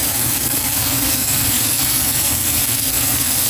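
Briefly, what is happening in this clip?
Marinated paneer tikka and soya chaap sizzling steadily on a grill, over a steady low hum.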